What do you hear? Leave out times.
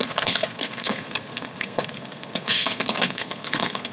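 A freeze-dried meal pouch crinkling and rustling as it is handled, with many scattered sharp clicks and taps.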